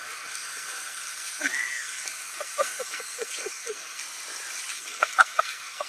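Dogs snapping and lapping at water from a garden hose: a quick run of short wet gulps around the middle, a few sharper snaps about five seconds in, and a short rising squeak near the start, over a faint steady hiss.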